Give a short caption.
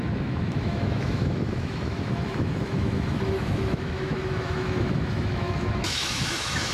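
Loud steady rumble and hiss of wind on the microphone mixed with road traffic crossing a steel truss bridge.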